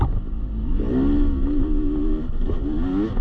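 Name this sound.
dirt bike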